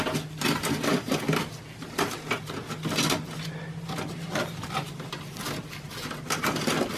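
Power-supply cables being handled and tucked inside a metal PC case by a rubber-gloved hand: an irregular run of small clicks, rustles and knocks of plastic connectors and wires against the case.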